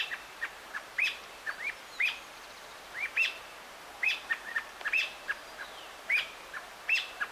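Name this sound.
thrush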